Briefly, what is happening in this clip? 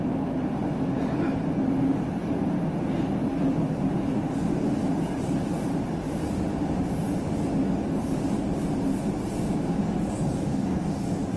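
Stockholm Metro C6 subway car running, heard from inside the carriage.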